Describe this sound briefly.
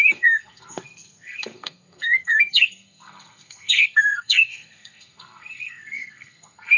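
White-rumped shama (murai batu) singing hard and continuously.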